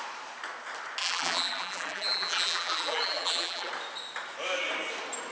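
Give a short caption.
A table tennis ball being struck back and forth by rubber-faced paddles and bouncing on the table, in rallies broken by short pauses between points.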